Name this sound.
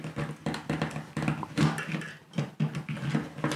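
punch-down tool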